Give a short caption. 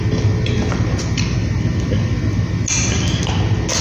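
Close-up eating sounds of chicken wings: small wet chewing and mouth clicks.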